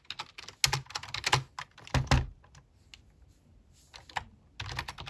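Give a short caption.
Typing on a full-size computer keyboard.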